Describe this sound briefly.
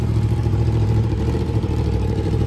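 Yamaha YZF-R1M's crossplane inline-four idling steadily.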